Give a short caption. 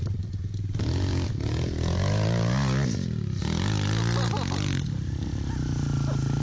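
Big-bore Kawasaki KLX110 pit bike's single-cylinder four-stroke engine revving up and down in hard bursts as it climbs a steep dirt bank.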